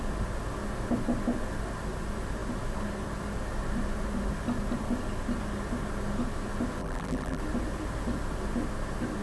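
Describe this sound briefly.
Dry-erase marker writing on a whiteboard, short irregular scratches and taps, over a steady room hum.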